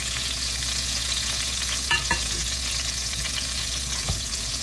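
Flour-battered chicken breasts sizzling in shallow olive oil in a stainless steel pan. About two seconds in come two sharp metallic clinks, a metal fork knocking against the pan.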